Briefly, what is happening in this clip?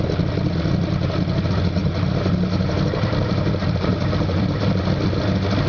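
1964 Evinrude Starflite two-stroke V4 outboard motor running steadily, with its lower unit in a test barrel.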